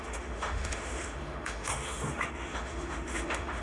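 A few faint, scattered clicks and light rustles of paper being handled, over a low steady room hum.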